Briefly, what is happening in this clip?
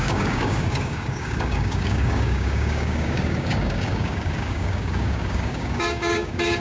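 Truck diesel engines running low and steady as box trucks drive off a ferry ramp.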